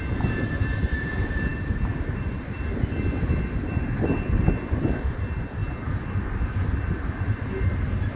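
Double-stack intermodal well cars of a freight train rolling past: a steady rumble of steel wheels on rail, with a thin high whine running through it.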